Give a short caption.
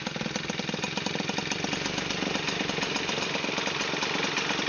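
Zenoah G62 62 cc two-stroke petrol engine driving a 23x8 propeller during its break-in run: running steadily.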